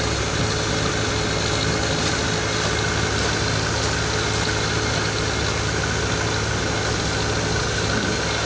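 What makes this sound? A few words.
engine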